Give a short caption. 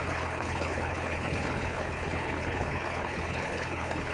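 BMW R80RT motorcycle's air-cooled flat-twin engine running under way, with wind and road noise.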